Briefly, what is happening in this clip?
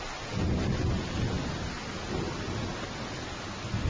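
Steady rain with thunder.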